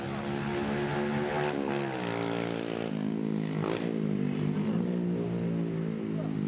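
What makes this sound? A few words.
vehicle engine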